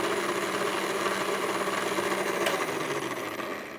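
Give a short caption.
Electric countertop blender running steadily as it purées a green chutney, its motor whirring at a constant pitch.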